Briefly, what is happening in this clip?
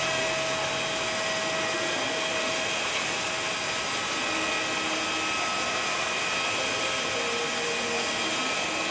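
Steady jet whine and rush from a parked airliner with engines shut down, typical of its auxiliary power unit running, holding several even tones throughout.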